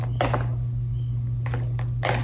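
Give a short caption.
Plastic toy cups being washed by hand in a bowl of soapy water: a few brief splashes and knocks.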